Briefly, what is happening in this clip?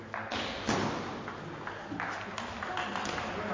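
Table tennis ball clicking back and forth off the rackets and bouncing on the table during rallies.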